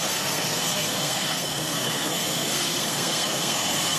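Jet engines of Blue Angels F/A-18 Hornets taxiing, their twin General Electric F404 turbofans giving a loud, steady rush with a high whine held at a constant pitch.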